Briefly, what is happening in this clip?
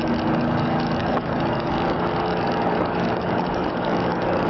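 Cab interior sound of a 1992 Chevrolet S10 pickup under way: its 2.8 V6 engine running with road noise, the engine note rising and falling in pitch several times.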